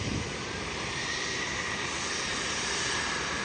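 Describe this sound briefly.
Jet engines of a small twin-engine business jet taxiing: a steady rush with a high whine that glides in pitch.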